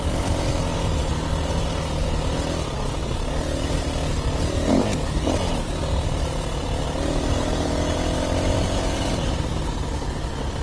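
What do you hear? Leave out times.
KTM dirt bike engine running under load.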